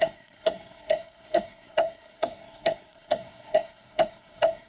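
Clock ticking steadily, one sharp tick a little more than twice a second, evenly spaced.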